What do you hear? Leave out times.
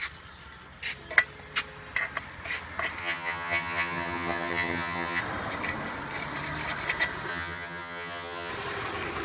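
Hand-lever hydraulic pump and hole punch being worked on a metal plate: scattered metal clicks and knocks.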